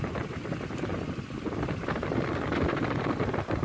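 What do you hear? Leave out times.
Wind buffeting the microphone at an open car window, over the rumble of the car driving along the road.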